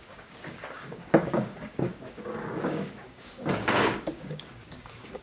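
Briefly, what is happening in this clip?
Chairs being moved aside: irregular knocks and scrapes.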